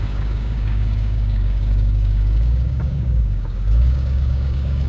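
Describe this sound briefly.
A motor vehicle engine idling steadily.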